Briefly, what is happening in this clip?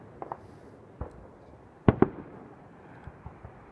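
Aerial firework shells bursting one after another at irregular intervals, each bang trailing off in an echo.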